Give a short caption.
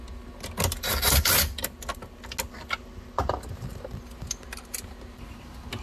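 Cordless power driver spinning out the centre-console bolts in several short bursts, with small clicks of tools and trim in between.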